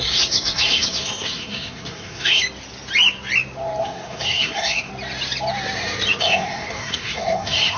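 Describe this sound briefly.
A flock of cockatiels and other small parrots chirping and squawking, a dense run of quick, sharp calls.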